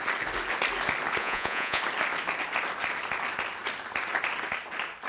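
Audience applauding, many hands clapping steadily and dying away near the end.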